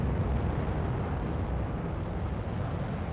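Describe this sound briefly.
A dense, rumbling noise wash with no tune in it, slowly fading out: the reverb-drenched closing noise effect of a slowed-down electropop track.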